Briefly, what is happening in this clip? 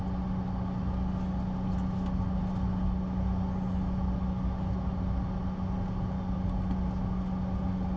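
Cabin noise of a CRJ700 regional jet taxiing, its rear-mounted turbofans at idle: a steady drone with a strong low hum and rumble underneath.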